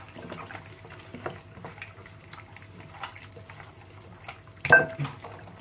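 Hands mixing raw chicken pieces in an oily garlic-and-herb marinade in a glass dish: soft wet squelching with many small clicks, and one louder knock about four and a half seconds in.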